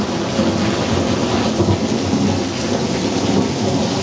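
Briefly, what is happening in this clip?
Heavy rain falling in a thunderstorm, a steady hiss.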